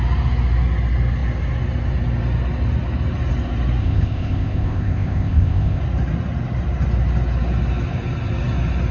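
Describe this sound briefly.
Steady low rumble of vehicle engines.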